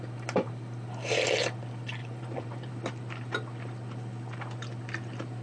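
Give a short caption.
A person chewing and eating close to the microphone, with soft mouth clicks and a metal spoon tapping in a bowl.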